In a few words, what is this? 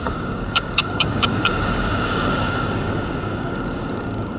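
water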